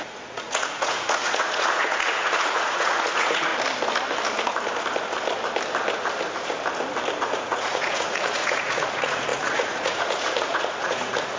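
A small group of people clapping, a dense, steady patter of many hand claps that starts about half a second in.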